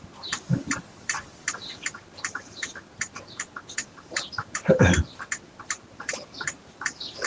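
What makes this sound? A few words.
clock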